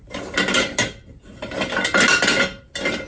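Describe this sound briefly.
Wooden cooking spoons and spatulas clattering against one another and against a ceramic utensil crock as they are put in and arranged.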